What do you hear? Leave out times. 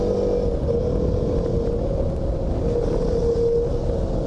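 KTM 200 Duke's single-cylinder four-stroke engine running at a steady cruise, heard from the rider's helmet, with wind rumble over the microphone.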